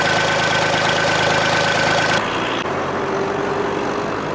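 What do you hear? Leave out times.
UTB Universal 445 tractor's diesel engine cold-started with a flame held at the engine to warm the intake.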